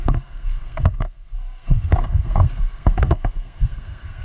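Water splashing and sloshing right at the camera, with a run of irregular sharp knocks and slaps over a low rumbling wash of moving water.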